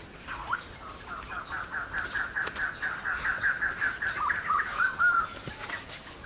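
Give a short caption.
Birds chirping and singing in short, quick phrases.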